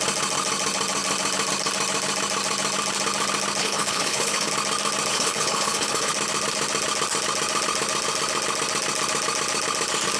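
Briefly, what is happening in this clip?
Markie Scenic Showman's live-steam model traction engine running in steam, a steady rapid beat of its working cylinder and motion over a constant hiss of steam.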